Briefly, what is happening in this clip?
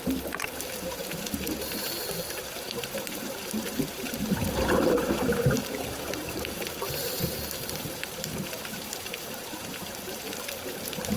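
Scuba diver's regulator breathing heard underwater.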